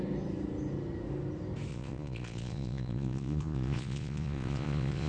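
Pot of water at a boil, bubbling and crackling as dry spaghetti is fed in, over a low droning hum whose pitch shifts every second or so.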